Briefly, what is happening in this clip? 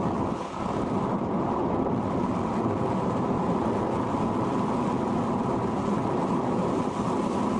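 Steady rush of airflow over the microphone of a camera mounted on an RC sailplane in gliding flight.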